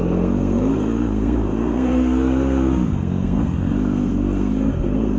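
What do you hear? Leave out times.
Dirt bike engine revving up and falling back again and again as the rider accelerates, shifts and backs off along a tight wooded trail, heard from on the bike, with rattling over the rough ground.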